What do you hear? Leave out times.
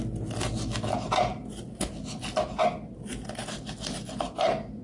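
Knife slicing a yellow bell pepper into strips on a cutting board: irregular taps of the blade against the board as it cuts through, a few of them louder.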